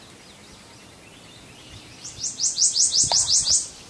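A songbird singing a quick run of about nine high, rising notes over quiet swamp background, followed by a brief low thump just before the end.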